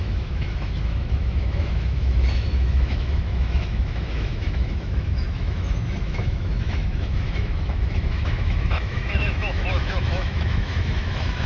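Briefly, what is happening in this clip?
Freight cars of a passing CN train rolling along the track: a steady low rumble of wheels on rail with occasional clicks over the rail joints.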